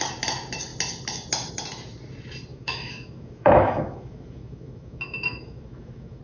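A spoon scraping and tapping against the inside of a bowl, about four quick clinks a second, as the last of a thick sweet potato mixture is scraped out. About three and a half seconds in, the bowl knocks down onto a wooden cutting board, the loudest sound, followed by a few light clinks of the spoon.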